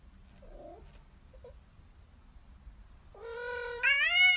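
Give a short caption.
Domestic cat meowing: a few faint short meows.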